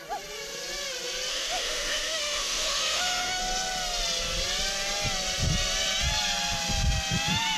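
Quadcopter drone's motors and propellers whining under load as it tows an inflatable boat on a rope. The pitch wavers up and down and slowly climbs as the throttle is worked. Near the end the whine settles into one steady tone, with low rumbling underneath.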